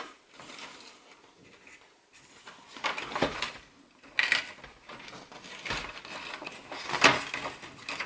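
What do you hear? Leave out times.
Hands working a pleated insect-screen blind out of its plastic roof-hatch cassette: irregular plastic clicks, taps and scrapes with the rustle of the folded mesh, a few knocks standing out louder.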